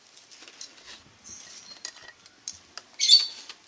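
Metal scissors snipping fried fritters into pieces on brown paper wrapping: scattered light snips and paper rustles, with one louder, sharper metallic snip about three seconds in.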